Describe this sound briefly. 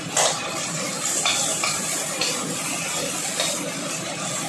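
A wooden spatula stirring in a black wok, with a few sharp knocks against the pan, over a steady low hum.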